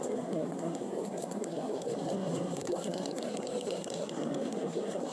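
Steady rush of a small stream, with a rapid, irregular patter of light clicks and taps through the middle.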